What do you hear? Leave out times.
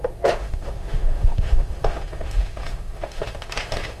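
Plastic leg being screwed by hand into the plastic base of an Addi knitting machine: a run of irregular clicks and scrapes as the threads turn and the parts knock together.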